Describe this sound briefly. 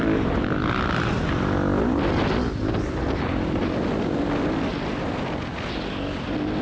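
Enduro dirt-bike engine running and revving up and down under throttle while riding, mixed with wind buffeting on the helmet camera's microphone.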